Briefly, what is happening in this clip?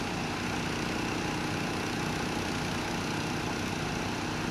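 A motor engine running steadily at idle, an even drone that does not change.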